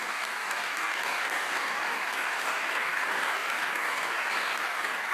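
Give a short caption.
Audience applause.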